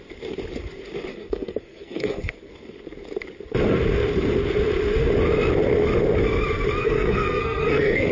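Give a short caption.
Wind rushing over an action camera's microphone and skis running over snow during a downhill ski run, a steady rumbling noise.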